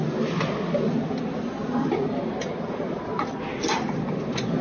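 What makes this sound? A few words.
washing machine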